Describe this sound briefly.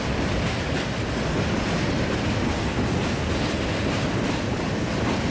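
Railway tank wagons of a freight train rolling past, their wheels clattering steadily over the track with many sharp clicks.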